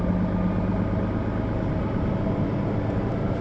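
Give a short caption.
Diesel engine of a 2007 Mercedes-Benz O 530 G Citaro Facelift articulated bus with Voith automatic gearbox, heard from inside the passenger cabin.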